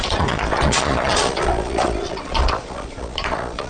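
Foosball in fast play: sharp, irregular clacks of the ball struck by the plastic men and knocking off the table walls, with the steel rods sliding and rattling in their bearings. The clacks come in quick clusters in the first second and again near the end.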